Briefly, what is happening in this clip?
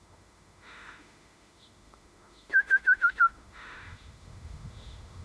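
A bird calling.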